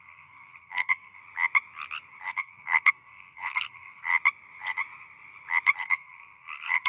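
Frogs croaking: short calls repeated every half second or so, often in quick pairs, over a steady chorus of more frogs behind them.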